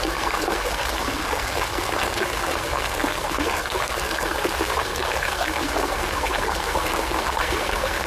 Sansia River, New Taipei City - Standing streams
The sound of water, Stream, Cicadas cry, Traffic Sound
Zoom H4n +Rode NT4
8 July 2012, 09:01